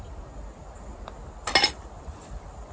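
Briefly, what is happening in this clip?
Short tap-in putt.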